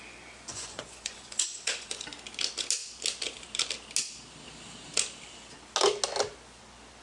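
A run of sharp clicks and taps as a lighter is worked over a glass bong, then, near the end, about a second of water bubbling in the bong as smoke is drawn through it.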